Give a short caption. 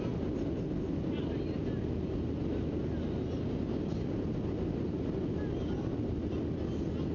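Steady cabin roar of a Southwest Airlines Boeing 737 in flight, heard from a window seat.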